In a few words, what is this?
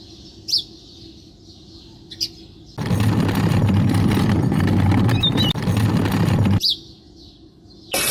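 bird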